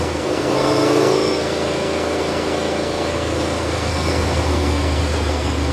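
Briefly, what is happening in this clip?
Super 6000 stock car's V8 engine revving on a chassis dyno.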